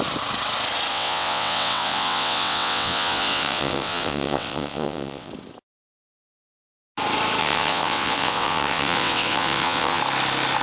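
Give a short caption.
Small motorcycle's engine running, with uneven knocks and rumble through the first part.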